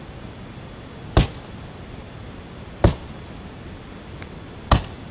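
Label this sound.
knocking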